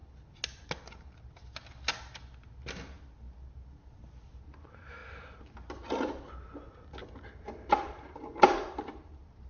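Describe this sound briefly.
Handling noise close to the microphone.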